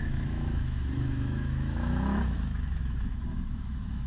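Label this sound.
ATV engine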